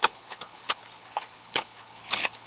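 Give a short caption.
Metal blades of a shovel and a hoe striking and chopping into dry, stony garden soil.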